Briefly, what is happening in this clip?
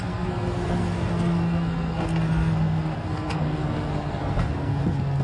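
Airbus A220-300 cabin with the Pratt & Whitney PW1500G engines at low power while taxiing.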